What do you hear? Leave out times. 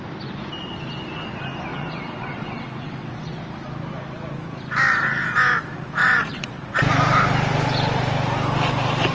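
A flock of crows cawing.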